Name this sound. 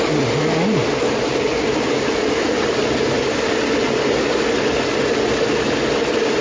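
stream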